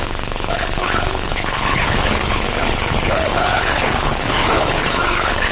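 Steady hiss and crackle of an old optical film soundtrack, with faint, indistinct voices in the background.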